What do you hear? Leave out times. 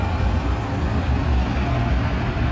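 Steady low rumble of distant boat engines across open water, with faint steady engine hum over a wash of background noise.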